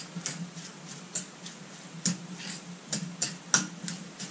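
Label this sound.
fork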